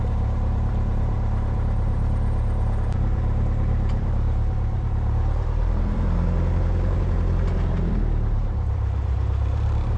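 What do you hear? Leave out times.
Cessna 172's piston engine and propeller running at low power on the ground, heard from inside the cockpit. Its note steps up and down a few times as the power changes while the aircraft starts to taxi.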